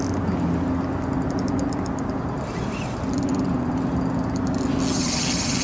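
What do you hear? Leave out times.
Shimano Stella 2500 spinning reel working against a hooked fish on a bent rod: rapid, fine ticking from the reel.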